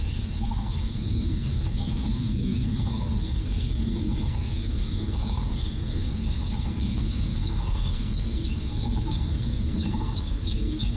Beitou, Taipei - In the temple square
Environmental sounds, In the temple square, Sony PCM D50 + Soundman OKM II
台北市 (Taipei City), 中華民國, 22 June 2012, 07:05